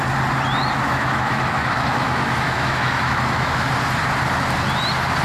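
Steady low hum and rush of a motor vehicle running, even throughout, with two brief high rising chirps, one about half a second in and one near the end.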